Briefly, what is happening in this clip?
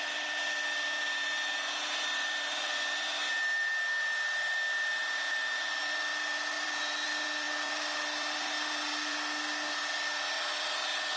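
CNC router spindle running with a steady high whine while its bit cuts a wood sheet, over a constant rush of cutting noise. A lower tone comes and goes throughout.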